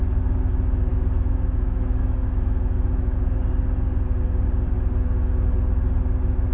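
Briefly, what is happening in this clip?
Class 185 diesel multiple unit's Cummins diesel engines idling steadily at the platform, a low rumble with a steady hum.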